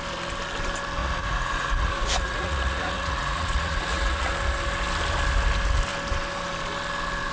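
Boat engine running steadily with a constant hum, and wind rumbling on the microphone, heaviest from about one and a half to five and a half seconds in.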